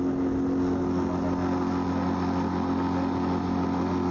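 Outboard motor on a wooden cot boat running steadily under way, a loud, even drone that holds one pitch throughout.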